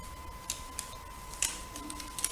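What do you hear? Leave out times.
Scattered light clicks and rustling from hands handling fabric and parts at a sewing machine, over a steady low hum and a faint steady high tone.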